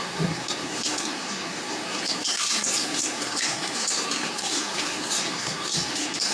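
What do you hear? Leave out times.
Cheese curd being packed and pressed by hand into a gauze-lined mould sunk in warm whey in a stainless steel vat.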